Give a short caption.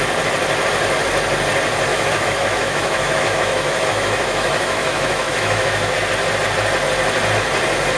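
Yamaha STR28 boat's inboard marine engine idling steadily.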